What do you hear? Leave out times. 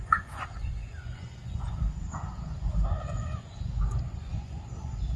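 A long-tailed macaque biting and chewing a ripe mango, with wet, scattered clicking mouth sounds over a steady low rumble and occasional faint bird chirps.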